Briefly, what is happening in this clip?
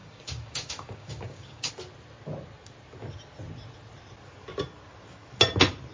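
Wooden spoon knocking and scraping against a bowl and pot as meatballs are tipped into curry, in a run of irregular clicks and taps.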